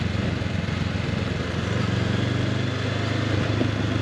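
Honda CB500X's parallel-twin engine running at a steady pace while riding, under a steady rush of wind and road noise.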